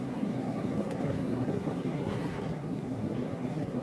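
Cabin noise inside a Mercedes-Benz 180E track car at speed: loud, steady engine, road and wind noise that cuts in suddenly just after the start.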